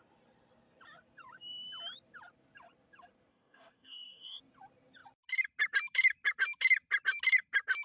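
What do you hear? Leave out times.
Grey francolin calls: after a few faint notes and two short rising whistles, long runs of rapid, loud, repeated notes come in four stretches with brief pauses between them.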